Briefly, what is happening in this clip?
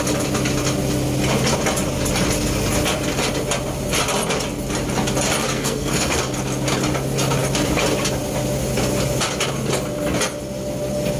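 Diesel engine of a Sumitomo S265 excavator running steadily under load while digging a drainage trench, with irregular knocks and clatter as the bucket scrapes and scoops stony soil.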